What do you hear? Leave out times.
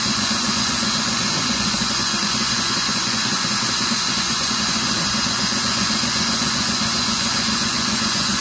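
A CNC machine fitted with a diode laser head, running while it engraves wood: a steady whir and hiss with high, thin whining tones.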